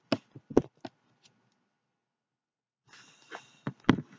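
Sharp knocks and bumps right against the microphone, a quick cluster in the first second and one more about four seconds in, as a puppy scrambles and paws at the camera.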